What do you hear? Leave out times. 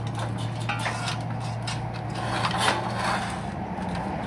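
Irregular knocks and clattering of bamboo poles and metal pipes, some in quick runs, as dogs step over and nudge them, with a low steady hum underneath.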